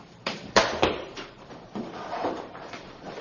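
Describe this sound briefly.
A few sharp knocks and clatters of objects being handled.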